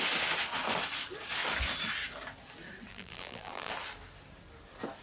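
Plastic wrapping on a box rustling and crinkling as it is handled. The rustles come in several short, faint bouts and mostly die away after about four seconds.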